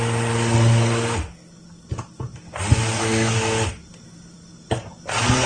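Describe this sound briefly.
Hand-held stick blender running with a steady motor hum, its blade chopping diced ginger in oil down in a tall plastic pot.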